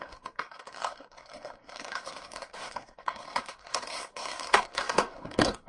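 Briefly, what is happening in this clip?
Thin clear plastic blister packaging being handled.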